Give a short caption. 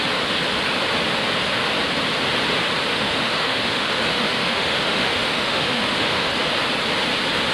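Wallace Falls, a tall waterfall, with its water falling and rushing in a steady, unbroken hiss.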